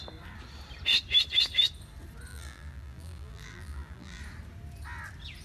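Grey francolin (grey partridge) calling: loud, harsh notes repeated quickly, about four a second, three at the start and four more after a short pause, ending about one and a half seconds in.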